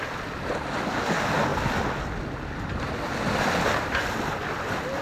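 Sea water rushing and splashing past a sailboat's bow as it moves under way, with steady wind buffeting the microphone.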